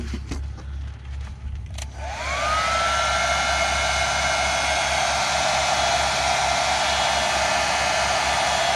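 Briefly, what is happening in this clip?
Heat gun running with a steady fan whine and hiss.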